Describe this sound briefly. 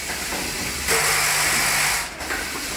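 Vibratory bowl feeder running with a steady buzz while plastic plug bodies clatter around its spiral track.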